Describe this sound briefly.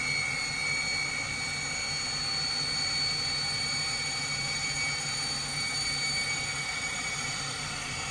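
The twin Turbomeca Marboré turbojets of a Morane-Saulnier MS.760 Paris running, heard from inside the cockpit: a steady high-pitched whine over a constant rushing noise.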